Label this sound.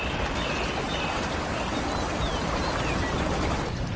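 stream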